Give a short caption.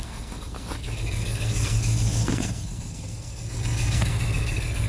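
1974 Ford F100's 360 V8 engine running steadily while the truck is driven slowly, heard from inside the cab.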